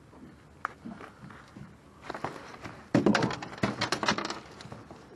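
A flathead thrashing on a boat deck, its body slapping the deck in a quick flurry of slaps around the middle, after one sharp tap about a second in.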